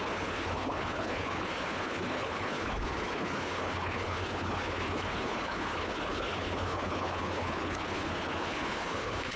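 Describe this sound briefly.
Shallow, rocky trout stream running steadily over stones, an even rush of water.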